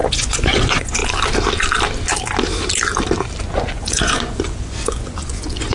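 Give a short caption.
Close-miked chewing of sushi: wet mouth sounds and a dense, irregular run of small crisp clicks.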